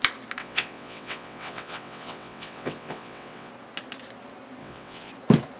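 Small plastic discbound discs clicking and tapping as they are handled and set down one by one on a wooden tabletop, with a louder knock about five and a half seconds in.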